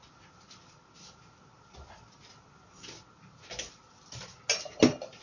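Saucepan of water with dumplings boiling on a gas hob, giving faint scattered ticks and pops, then two sharp clicks close together near the end.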